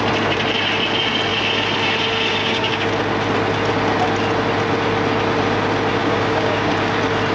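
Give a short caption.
Steam engine driving a belt-driven circular saw ripping a log.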